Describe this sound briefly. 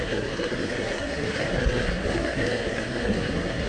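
Wind buffeting the camera microphone over waves washing against the shore rocks.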